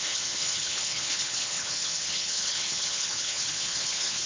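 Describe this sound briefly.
Plasma cutting torch on a Bug-O Cypress circle cutter cutting through flat steel sheet.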